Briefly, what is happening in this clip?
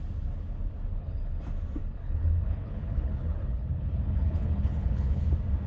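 Scania S650's 16-litre V8 diesel engine heard from inside the cab in slow traffic.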